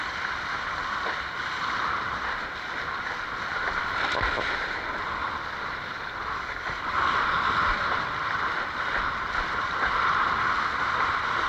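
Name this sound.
windsurf board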